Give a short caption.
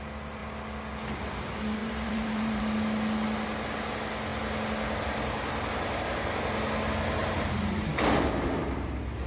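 A Mack rear-loader garbage truck running steadily, with a droning hum and a held tone.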